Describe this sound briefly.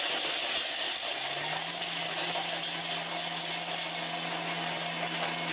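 Thermomix TM31 running at top speed (speed 10), its blade chopping pieces of chocolate in the mixing bowl.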